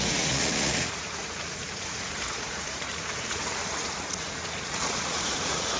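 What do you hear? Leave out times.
Suzuki Grand Vitara's engine revving under load as it drives through muddy ruts, its pitch rising and falling, with wind rushing on the phone's microphone.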